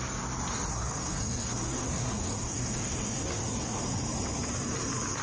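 A chorus of cicadas shrilling as one steady high-pitched hiss, unbroken throughout.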